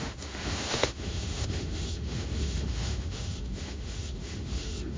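Steady low rumbling noise on the microphone with scattered light rustles and one sharp click about a second in.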